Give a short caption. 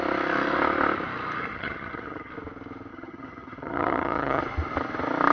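Motocross bike engine revving hard and easing off again and again as the throttle is opened and closed through the track's straights and corners. Scattered knocks and rattles from the bike over the rough dirt.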